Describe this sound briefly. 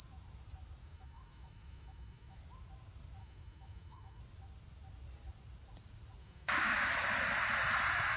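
Steady, high-pitched insect chorus that rings on without a break.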